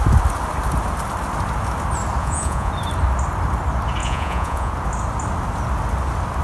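Rural outdoor ambience: a steady low rumble with a few faint, high bird chirps scattered through, and a couple of low thumps right at the start.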